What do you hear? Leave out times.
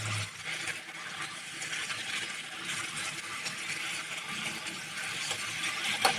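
Thick tomato pizza sauce simmering and crackling in a non-stick pan while it is stirred with a silicone spatula.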